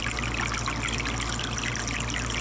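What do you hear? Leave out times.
Steady trickle of water from a Cascade 1000 pond filter's outflow running back into the pond, over a low steady hum.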